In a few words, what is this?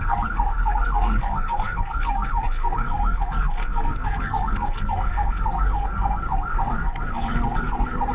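ambulance siren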